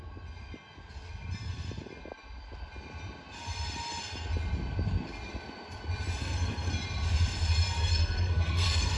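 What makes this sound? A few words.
locomotive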